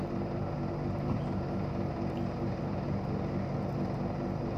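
Steady low mechanical hum of a small motor running.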